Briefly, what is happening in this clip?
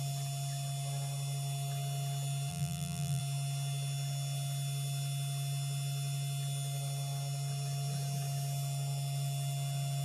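Mini CNC 3018 Pro running an engraving job: its DC spindle motor hums at a steady, unchanging pitch while the bit carves lettering into soft modelling clay.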